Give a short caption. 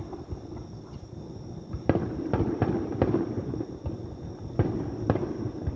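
Aerial fireworks shells bursting: a long run of sharp bangs, often two to four in quick succession, over a constant low rumble.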